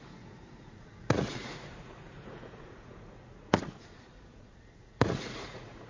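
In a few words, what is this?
fireworks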